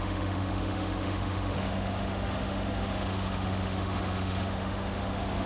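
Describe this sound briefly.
A large engine idling steadily, a deep, even drone.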